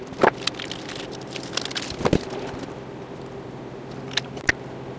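Handling clicks as small engine parts, tappets for the TR4 block, are picked up and readied: three sharp clicks, the loudest near the end, over a faint low steady hum.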